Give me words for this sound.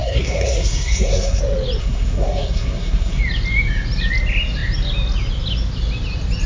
Soundscapes > Urban
20250609-09h42 Albi Cimetière de la Madeleine OKM1
Subject : A binaural recording of Madeleine's cemetery. Facing east (not even perpendicular to the path, just est) Date YMD : 2025 06 09 (Monday) 09h42 Location : Pratgraussal Albi 81000 Tarn Occitanie France. Outdoors Hardware : Tascam FR-AV2, Soundman OKM1 Binaural in ear microphones. Weather : Clear sky 24°c ish, little to no wind. Processing : Trimmed in Audacity. Probably a 40hz 12db per octave HPF applied. (Check metadata) Notes : That day, there was a triathlon going on.
Tarn, OKM-1, Occitanie, monday, In-ear-microphones, City